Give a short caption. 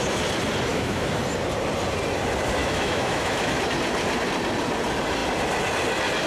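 A diesel freight train approaches sounding its horn in a long, steady blast, the locomotive's engine throb growing louder as it nears.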